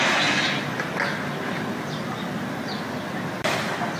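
Metal pipes dropped into a steel dumpster: a clattering crash at the start, then a single sharp clank about a second later.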